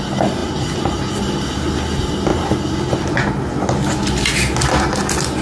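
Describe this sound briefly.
Light clicks, taps and paper rustles from tweezers and paper stickers being handled on a desk.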